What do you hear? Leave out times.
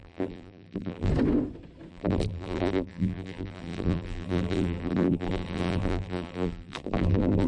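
Irregular hollow knocks and thumps of a canoe hull carried overhead on a portage, the boat shifting and bumping as it is walked along, picked up by a camera mounted on the hull.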